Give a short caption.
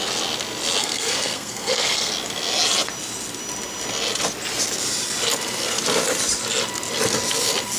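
Radio-controlled rock crawler's electric motor and gear drivetrain whirring on and off as it creeps over rocks, with tyres scraping and scattered sharp clicks and knocks against stone.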